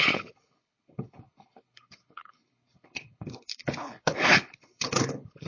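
Hands handling and sliding a sealed cardboard trading-card box on a tabletop: scrapes and rustles in short bursts with a few faint clicks between them, the loudest about a second and a half before the end.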